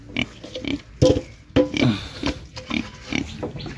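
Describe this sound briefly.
A piglet eating wet mash from a metal bowl: a long run of short, wet chomping and slurping smacks.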